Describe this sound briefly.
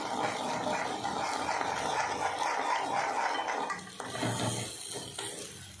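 Steel spoon stirring and scraping in a metal kadai, scrambling an egg into a moist vegetable stir-fry.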